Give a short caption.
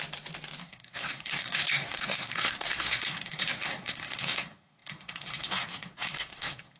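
Trading-card booster packs being opened by hand: plastic wrappers crinkling and crackling in short irregular bursts.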